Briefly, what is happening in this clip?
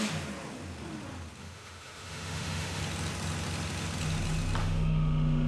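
Holden 308 V8 with a Quadrajet carburettor running on an engine dyno.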